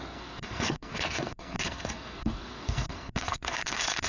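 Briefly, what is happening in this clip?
Crinkly wrapper of a trading-card pack being torn open and pulled apart by hand, a crackling rustle that comes in uneven bursts with sharp little clicks.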